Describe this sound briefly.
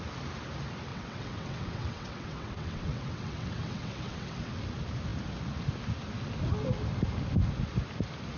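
Steady rain falling, with low rumbles of thunder during a thunderstorm.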